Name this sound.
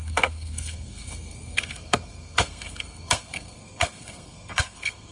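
hand tool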